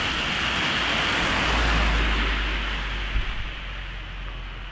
Sound effects > Vehicles
Car00060512CarSinglePassing
automobile, car, drive, field-recording, rainy, vehicle